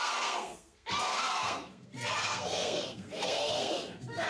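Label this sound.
children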